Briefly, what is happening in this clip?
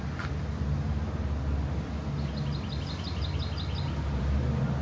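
Engine of a motorized river raft running with a steady low hum.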